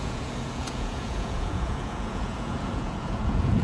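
Car engine and road noise heard from inside the cabin while driving: a steady low rumble that swells slightly near the end.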